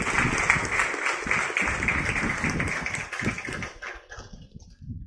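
An audience applauding, many hands clapping at once; the clapping dies away about three and a half to four and a half seconds in.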